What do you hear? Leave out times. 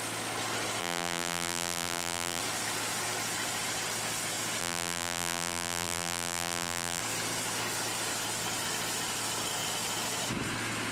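Small diesel locomotive of a 600 mm narrow-gauge railway running steadily as it hauls loaded open passenger wagons.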